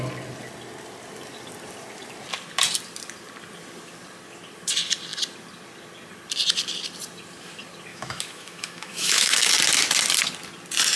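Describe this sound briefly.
Thin clear plastic bags crinkling and rustling continuously as muffins are slipped into them and the tops are gathered and twisted shut.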